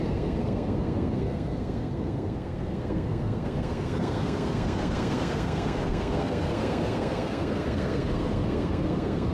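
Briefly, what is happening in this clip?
Surf washing and foaming over a rocky shoreline.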